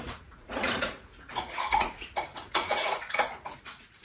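Forks clicking and scraping on ceramic dinner plates during a quiet meal: faint, irregular small clicks.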